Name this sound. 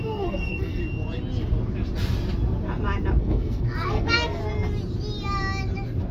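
bus engine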